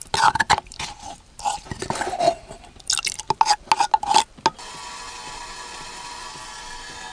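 Wooden spoon knocking and scraping against a clay mug, crushing viburnum berries in irregular strokes. About four and a half seconds in, the knocking stops and a steady hiss takes over.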